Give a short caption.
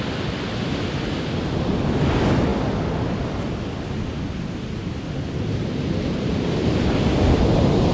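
Surf breaking on a sandy beach.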